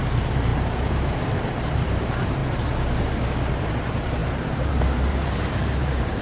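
Speedboat under way at sea: the engine running steadily with wind and rushing water.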